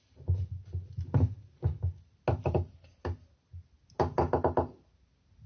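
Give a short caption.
Wooden pestle tamping fermented shredded cabbage down in a glass jar: a string of separate knocks.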